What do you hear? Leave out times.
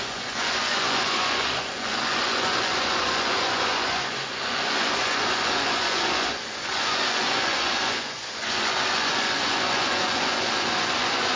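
Total TG105136 550 W electric impact drill hammer-drilling into a masonry wall with a 16 mm masonry bit, running loud and steady.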